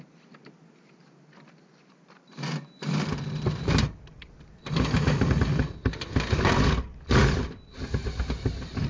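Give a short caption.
Cordless 20V drill/driver driving screws to fasten an RV refrigerator into its frame. It runs in several separate bursts, the motor speeding up and slowing.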